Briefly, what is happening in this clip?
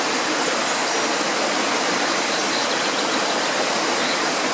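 Kirowa Woda, a Tatra mountain stream, rushing steadily: an even, unbroken water noise.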